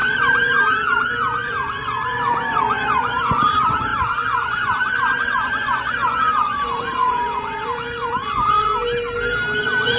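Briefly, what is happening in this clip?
Several fire engine sirens wailing at once, each rising and falling out of step with the others, over a steady alternating two-note tone and the rumble of the moving convoy.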